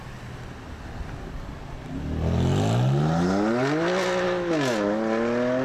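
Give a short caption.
A sequence of tuned performance cars accelerating hard: first an Audi RS3's turbocharged inline five-cylinder pulls away, its pitch climbing through upshifts.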